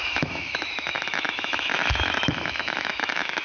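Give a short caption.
Fireworks display.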